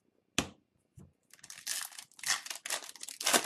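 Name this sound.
card pack wrapper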